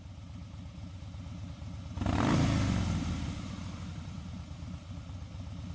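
Harley-Davidson Twin Cam V-twin idling warm in neutral, quickly revved to about a quarter to half throttle a little over one and a half seconds in, then settling back to idle. The blip is a check of the new automatic clutch's free play.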